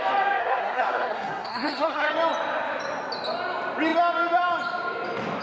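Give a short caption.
Live basketball game sound in a school gym: the ball bouncing on the hardwood floor amid indistinct voices of players and spectators, echoing in the large hall.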